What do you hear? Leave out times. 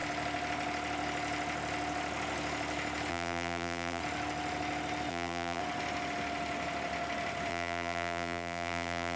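Inboard diesel engine of a wooden abra water taxi running steadily under way, a continuous droning hum whose pitch drifts slightly and evenly.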